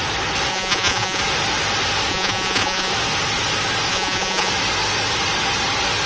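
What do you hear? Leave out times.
Massed dhol drums of a Nashik dhol troupe beaten together, a loud, dense, unbroken wall of drumming in which single beats do not stand apart.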